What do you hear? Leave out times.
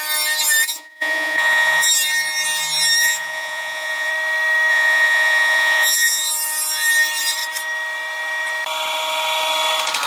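Electric woodworking power tools running on wood, in several short clips that cut in and out abruptly, each with a steady motor whine over the noise of the wood being worked.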